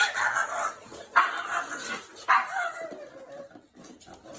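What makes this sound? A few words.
dog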